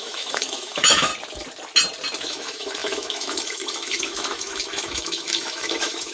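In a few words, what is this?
spring water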